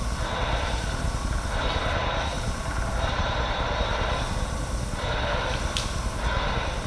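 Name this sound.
buffing machine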